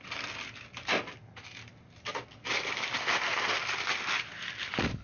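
Brown packing paper being pulled from a cardboard box and crumpled by hand: short rustles, then a long stretch of crinkling, with a dull thump near the end.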